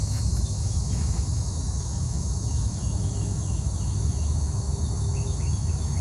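Steady outdoor ambience: a continuous high-pitched insect chorus of crickets or cicadas, over a low, even rumble.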